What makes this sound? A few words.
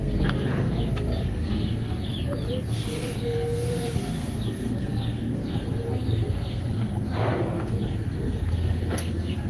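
rooster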